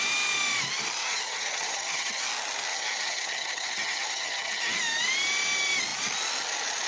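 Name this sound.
power drill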